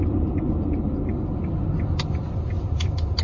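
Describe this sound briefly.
Road noise inside a moving car's cabin: a steady low rumble of engine and tyres.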